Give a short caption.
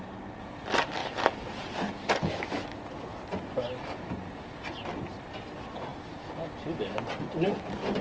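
Irregular rustling, scraping and light knocks of a textured rubber mat being trimmed with shears and pressed into place inside a car trunk.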